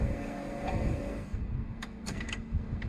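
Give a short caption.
An open-end spanner working a bolt on a car's AC condenser bracket.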